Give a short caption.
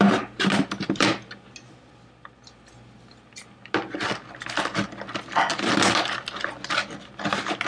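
Cardboard insert and plastic packaging crinkling and rustling while a toy action figure is untwisted from its twist ties, with irregular clicks and small knocks.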